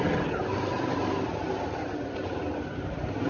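Yamaha motorcycle engine running steadily as the bike is ridden, heard from the rider's seat.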